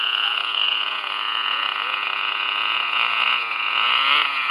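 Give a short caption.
O.S. .28 two-stroke glow engine of a 1980 GMP Cricket RC helicopter running.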